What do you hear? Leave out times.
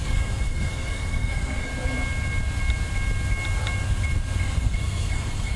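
Diesel freight locomotive approaching and running: a deep steady rumble, with a faint steady high whine over it.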